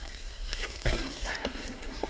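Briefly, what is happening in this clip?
Mountain bike rolling along a gravel and dirt track: a steady low rumble from the tyres with scattered sharp clicks and rattles from stones and the bike.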